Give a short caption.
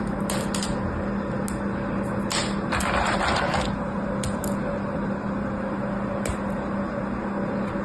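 Thin dry strips of carved soap crunching and snapping between fingertips: crackly clicking in four short bouts, over a faint steady hum.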